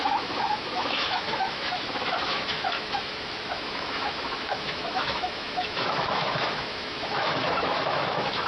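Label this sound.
guinea pig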